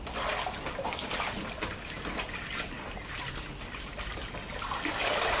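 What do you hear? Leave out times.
A wet cloth swished in a metal basin of water.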